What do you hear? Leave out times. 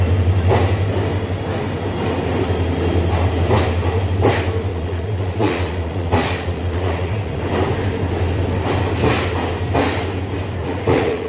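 Passenger express train rolling into a station platform.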